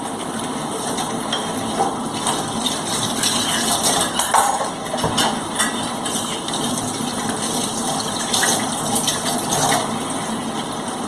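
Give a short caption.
Washing up at a stainless-steel sink: a tap runs in a steady thin stream while cutlery and dishes clink and knock against each other and the steel basin, with a few louder clatters.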